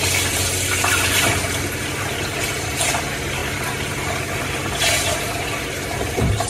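Kitchen faucet running into a plastic bowl of blackberries in a stainless steel sink. A few louder splashes come as hands stir the berries in the water.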